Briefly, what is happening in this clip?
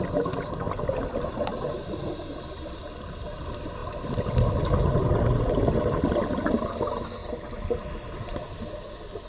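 Underwater sound of scuba divers exhaling through their regulators.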